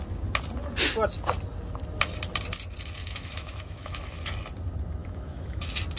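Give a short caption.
Voices talking intermittently over a steady low rumble of wind on the microphone, with a few sharp clicks and knocks.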